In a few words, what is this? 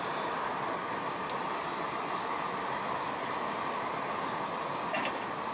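gas burner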